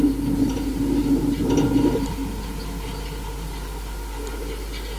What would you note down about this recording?
contact microphones attached to metal fence. day is very windy